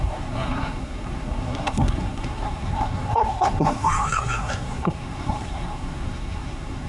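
Sharp clicks and knocks of spinning-rod tackle being handled aboard a fishing boat, loudest in a quick cluster of three about halfway through. A brief warbling whistle follows the cluster.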